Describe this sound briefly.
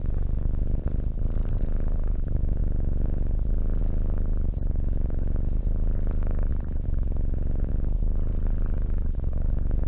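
Tabby kitten purring loudly into a close microphone, a continuous low rumble.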